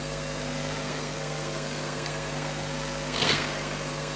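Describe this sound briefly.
Steady electrical mains hum with a hiss, from the microphone and sound system while no one speaks.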